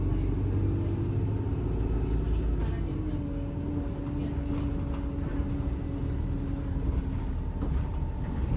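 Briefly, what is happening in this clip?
Volvo B5LH hybrid double-decker bus heard from inside the lower deck while driving.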